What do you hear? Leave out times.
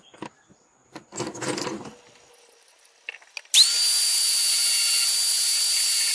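A few scattered knocks and taps.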